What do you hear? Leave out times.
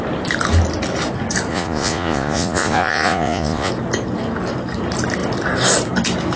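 Close-miked chewing of puri and chole (chickpea curry), with many short wet mouth clicks and smacks and a few louder ones now and then.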